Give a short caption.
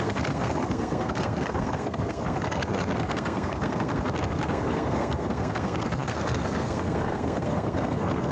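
Wind rushing over the microphone from the window of a moving bus, over the steady rumble of the bus and the road.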